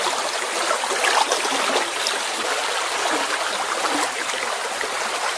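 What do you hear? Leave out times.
Shallow river flowing fast over stones, a steady babbling rush of water with small splashing swells.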